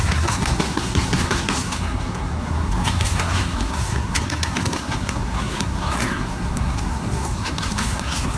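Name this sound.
swan pecking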